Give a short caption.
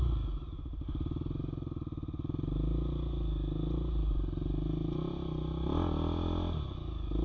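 Off-road motorcycle engine running while being ridden over rough ground, its revs rising and falling again and again.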